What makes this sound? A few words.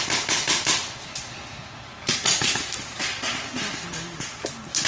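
paintball marker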